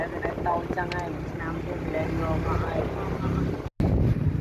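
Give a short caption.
Engine and road noise of a moving tuk-tuk, with wind on the microphone.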